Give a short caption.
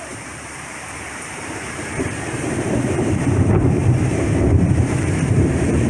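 Steady rain hiss.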